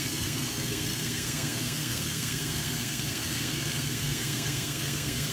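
A steady low machine hum with an even hiss over it.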